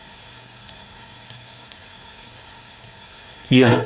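A few faint, irregularly spaced computer mouse clicks.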